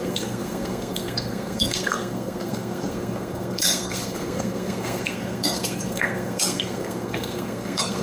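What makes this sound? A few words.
cutlery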